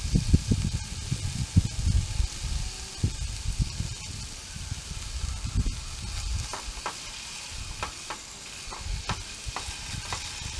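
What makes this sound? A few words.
frying pan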